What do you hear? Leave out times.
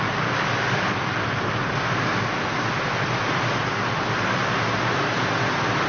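HO scale model trains running on the track: the steady whir and rumble of locomotive motors and wheels on rail, even and unbroken.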